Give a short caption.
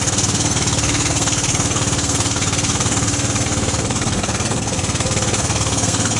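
A bangka outrigger boat's engine running steadily underway, a loud rattling drone with water rushing along the hull.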